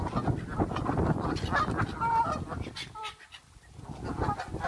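Canada geese honking, with a few clear calls about two seconds in over the general noise of the feeding flock.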